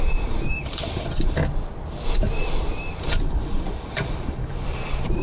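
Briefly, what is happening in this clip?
A fillet knife cutting along a bluegill on a glass cutting board: scattered sharp clicks and taps of the blade and fish against the glass.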